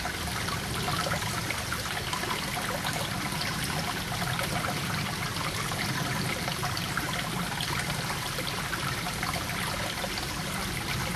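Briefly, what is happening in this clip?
Shallow creek trickling over stones, a steady, quiet flow of water.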